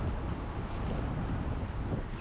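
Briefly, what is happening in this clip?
Motor vehicle running.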